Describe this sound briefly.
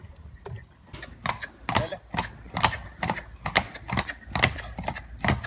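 A horse's hoofbeats as it trots on a hard path, collected and high-stepping.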